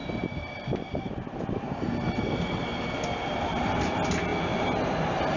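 New Jersey Transit light rail car running past close by, its wheels rumbling on the rails, growing louder about two seconds in. Steady high-pitched whining tones run over it, with a few sharp clicks around three to four seconds in.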